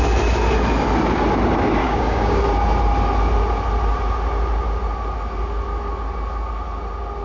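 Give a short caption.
Diesel locomotive approaching and passing.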